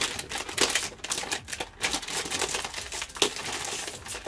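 Plastic potato-chip bag crinkling and crackling as it is pulled hard to open it, in a run of irregular sharp crackles.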